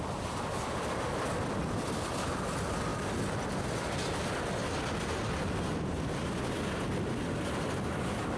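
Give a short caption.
Empty railroad tank cars of a unit ethanol train rolling steadily past: a continuous rumble of steel wheels on rail, with the clickety-clack of trucks passing over the track.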